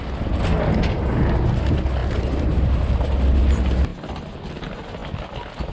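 Wind buffeting the microphone in a loud low rumble for about four seconds, then it drops away suddenly and the scuffing footsteps of a group of walkers, with luggage wheels, are heard.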